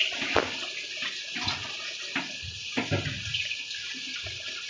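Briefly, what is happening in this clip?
Pot of beef and vegetable soup at a rolling boil.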